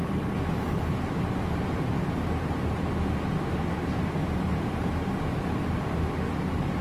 Depo Hostivar
tram ride from end stop of nr.7 till end stop of metro Hostivar. January 6 2009